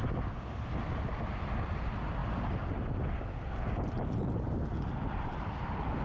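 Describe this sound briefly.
Steady wind noise buffeting the microphone, a continuous low rumble.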